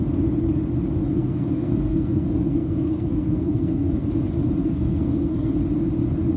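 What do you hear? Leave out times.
Steady cabin roar of a Boeing 737 airliner in flight, heard from a window seat: jet engines and rushing airflow make a loud, even, low rumble with a strong hum running through it.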